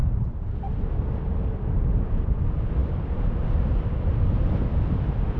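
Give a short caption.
Steady rush of flight airflow buffeting the microphone during a paraglider flight, heaviest in the low end.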